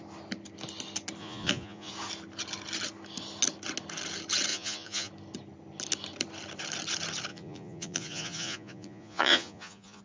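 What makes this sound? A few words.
cap screws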